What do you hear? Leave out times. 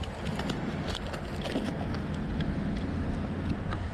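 Goldline bullseye snakehead flopping on grass after being landed.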